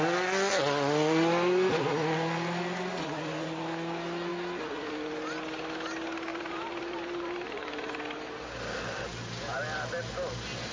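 Rally car engine accelerating hard up through the gears, its pitch climbing and dropping back at four gearshifts, slowly fading. From about eight and a half seconds in, people's voices take over.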